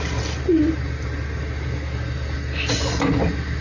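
Boiled white beans tipped into a pot of cooked wheat and liquid, a quiet wet slide with a brief noise about three seconds in, over a low steady hum.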